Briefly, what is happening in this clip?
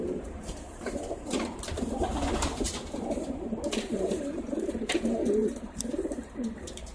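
Racing pigeons cooing, several birds overlapping in a continuous low, wavering warble, with a few short sharp sounds among it.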